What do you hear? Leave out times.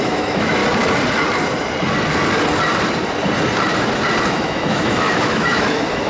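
Amtrak passenger cars rolling past at speed, a steady rush of wheels clicking over the rail joints.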